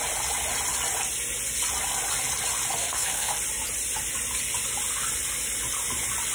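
Bathroom sink tap running steadily while a face is rinsed off under it.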